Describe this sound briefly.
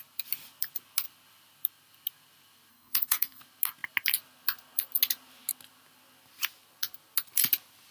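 Keystrokes on a computer keyboard as a file name is typed. A few scattered single taps come first.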